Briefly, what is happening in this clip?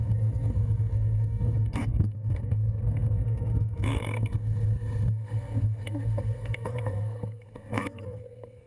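Steady low wind-and-road rumble on a bicycle's handlebar-mounted camera while riding, with a few sharp knocks from bumps.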